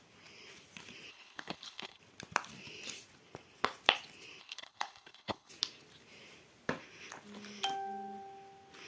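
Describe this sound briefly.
Silicone pop-it fidget toy bubbles being pressed one after another, giving soft, irregular popping clicks.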